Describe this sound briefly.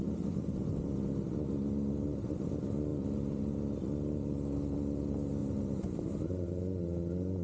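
Kawasaki ZX-4RR's inline-four engine running at low speed in traffic.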